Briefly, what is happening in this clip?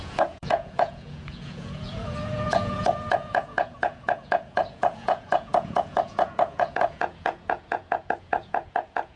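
Cleaver chopping dried red chillies on a round wooden chopping block. A few scattered chops come first.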